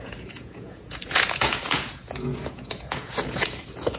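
A foil trading-card booster-pack wrapper crinkling while Pokémon cards are handled, in a few short crackly bursts starting about a second in.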